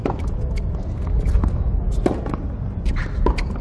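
Tennis ball struck by rackets in a point: one sharp pop about two seconds in, the loudest, and a fainter one about a second later, with lighter ticks and court ambience between.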